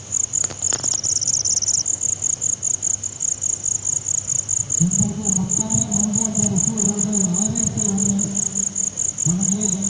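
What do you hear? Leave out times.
Crickets chirping steadily in a fast even pulse.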